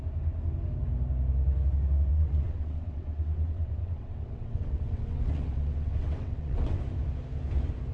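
Inside an Irisbus Citelis 12 city bus under way: the Iveco Cursor 8 inline-six diesel and Voith automatic gearbox make a loud, steady low drone. A few short knocks sound between about five and a half and seven and a half seconds in.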